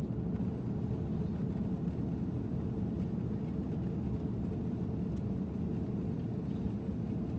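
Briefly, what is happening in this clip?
Airbus A330-203 jet, its General Electric CF6-80E1 turbofans and airflow making a steady low rumble with no rise or fall.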